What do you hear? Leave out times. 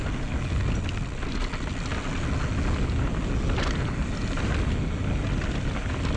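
Wind buffeting the microphone of a mountain bike's on-board camera during a fast descent, over the rumble of knobby tyres on rock and dirt, with small rattles and knocks from the bike over rough ground.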